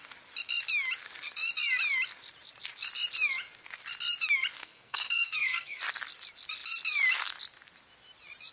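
Animals in wet fields calling over and over, a high call roughly once a second, each a quick cluster of short falling notes.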